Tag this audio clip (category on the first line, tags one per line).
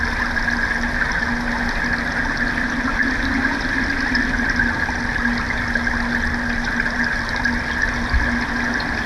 Soundscapes > Nature
sound-installation
soundscape
field-recording